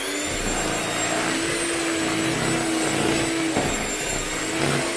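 Handheld electric mixer running steadily at one speed, its twin beaters whisking cake batter in a plastic bowl: a steady motor hum and whine.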